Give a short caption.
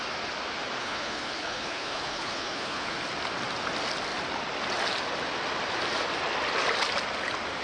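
Sea surf washing onto a sandy beach, a steady rushing wash with small surges.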